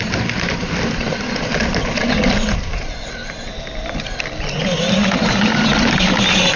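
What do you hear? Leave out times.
Battery-powered Power Wheels toy ATV driving over dirt.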